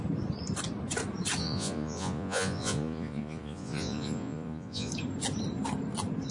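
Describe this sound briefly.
Metal spoon scraping and clicking in a stainless-steel mesh strainer as blended fish-bone stock is pressed through into a steel bowl: many small sharp clicks over a low wet rustle of liquid draining.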